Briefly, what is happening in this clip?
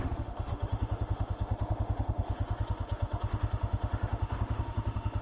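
Royal Enfield Himalayan's single-cylinder engine running steadily under way.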